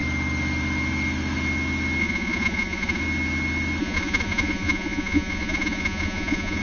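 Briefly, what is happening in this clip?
1967 Buick Skylark's twin-turbo LS3 V8 running at a steady speed on a chassis dyno, with a steady high whine over the engine note.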